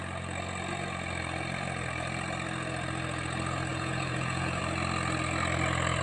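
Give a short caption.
Swaraj 744 XT tractor's three-cylinder diesel engine running under load as it pulls a fully loaded trolley, a steady drone that grows louder as the tractor approaches.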